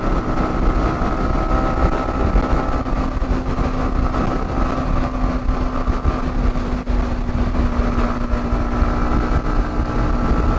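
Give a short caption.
Motorcycle engine running steadily while riding.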